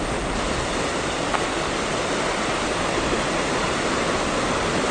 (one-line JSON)
{"title": "Lanyang River, 員山鄉中華村 - Stream after Typhoon", "date": "2014-07-25 14:07:00", "description": "Stream after Typhoon, Traffic Sound\nZoom H6 MS+ Rode NT4", "latitude": "24.70", "longitude": "121.65", "altitude": "84", "timezone": "Asia/Taipei"}